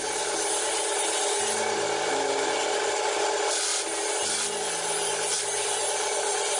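Industrial machine running steadily with a constant hum of several tones, a lower tone that cuts in and out every couple of seconds, and brief rushing noises about five times.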